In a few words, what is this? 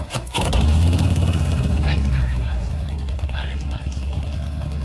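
motorcycle engine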